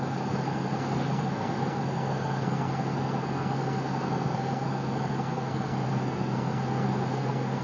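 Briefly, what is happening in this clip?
Cessna 172B's Continental O-300 six-cylinder engine and propeller droning steadily, heard from inside the cabin on final approach.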